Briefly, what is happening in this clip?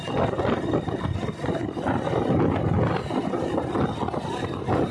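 Motorcycle riding along a street, its engine running under a rough, fluctuating rush of wind on the phone's microphone.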